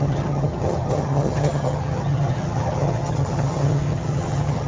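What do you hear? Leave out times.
Steady low rumble and rattle of a moving Duranto Express passenger train, heard inside the vestibule between coaches.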